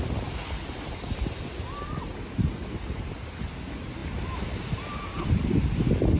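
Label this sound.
wind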